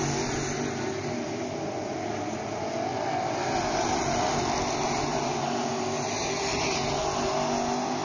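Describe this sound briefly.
A field of crate-engine dirt late model race cars at racing speed, their V8 engines running at high revs, the sound swelling and fading several times as the pack comes past and goes around the oval.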